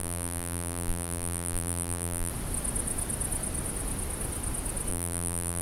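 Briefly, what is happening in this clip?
Steady high-pitched chirring of crickets or bush-crickets at night.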